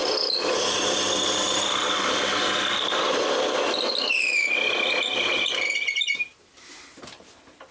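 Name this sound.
drill press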